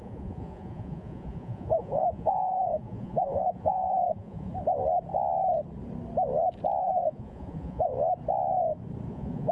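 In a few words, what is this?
dove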